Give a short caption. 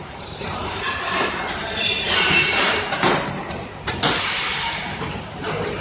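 A knife and a plastic ruler knocking, clinking and scraping on a stainless-steel worktop as dough is cut into strips, in a few separate clatters, over a steady low hum.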